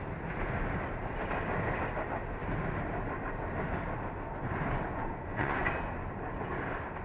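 Norfolk Southern intermodal freight train's cars rolling past on the rails: a steady rumble of steel wheels on track, with a brief louder patch about five and a half seconds in.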